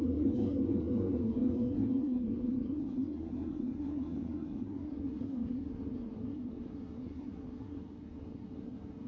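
A gong ringing on after a single stroke: several steady, deep tones over a low hum, fading slowly.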